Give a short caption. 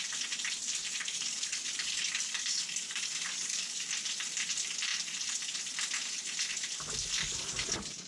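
Water falling and splashing in a loud, steady hiss.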